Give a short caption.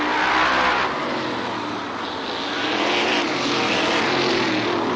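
Winged dirt-track sprint cars racing, their V8 engines rising and falling in pitch as they go around the oval.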